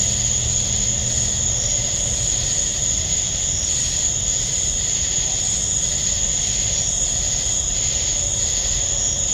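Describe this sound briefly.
Night insect chorus of crickets: a steady, unbroken high-pitched trill, with fainter, quicker pulsing calls from other insects above it.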